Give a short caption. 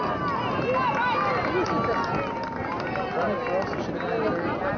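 Many overlapping voices chattering and calling out at once, a crowd of spectators and players, with no single voice standing out.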